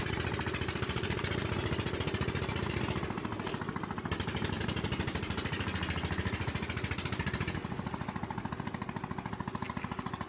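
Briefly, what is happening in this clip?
A small engine running steadily, with a fast, even knocking beat.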